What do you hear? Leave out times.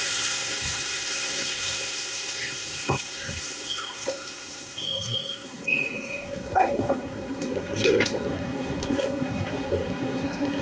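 Water poured into a pan of hot oil tempering, hissing and bubbling loudly.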